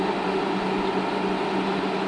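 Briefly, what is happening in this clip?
SNCF BB 22200 electric locomotive running, a steady mechanical hum and hiss with two low steady tones.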